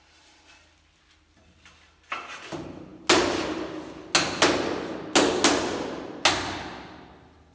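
A large ceramic wall tile being knocked into its bed of tile adhesive, seating it flat against the wall: a run of about eight sharp knocks over four seconds, each ringing on briefly, starting a couple of seconds in.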